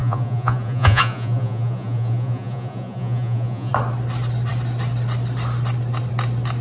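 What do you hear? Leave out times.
Chef's knife chopping celery on a wooden cutting board.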